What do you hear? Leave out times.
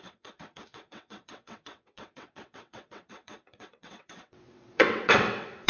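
Hammer driving a steel punch through a leaf spring eye to knock out the old rubber bushing's inner sleeve.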